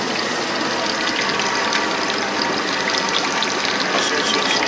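Steady wash and trickle of sea water, with no distinct splashes.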